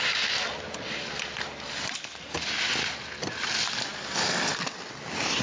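Slalom skis carving through snow: a scraping hiss swells at each turn, about once a second, with several sharp clacks of slalom gates being knocked aside.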